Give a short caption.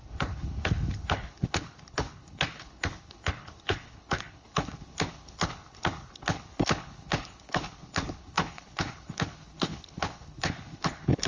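Pine-pitch-hafted ground stone axe chopping into a black walnut sapling's trunk.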